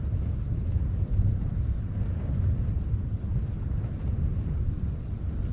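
Strong mountain wind buffeting a tent: a deep, steady rumble that swells and eases.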